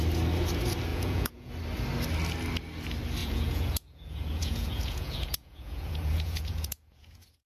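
Plastic push-pin rivet clip being handled in gloved fingers, with a few sharp clicks as the centre pin pops open, a pop that shows the rivet has opened correctly. A steady low hum lies under it, and the sound cuts off and restarts several times.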